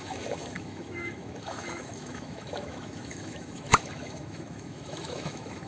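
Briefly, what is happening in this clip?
Water lapping and trickling against the hull of a small wooden boat as it moves over floodwater, steady throughout.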